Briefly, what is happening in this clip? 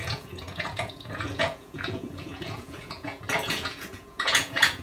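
A cat licking the wet floor of a bathtub.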